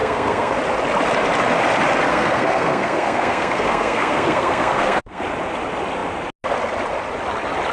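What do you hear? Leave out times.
Sea waves washing against a rocky shore.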